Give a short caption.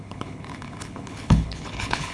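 Pages of a glossy paper booklet being turned and handled.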